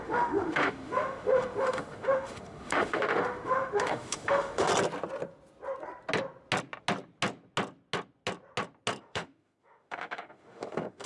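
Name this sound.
hammer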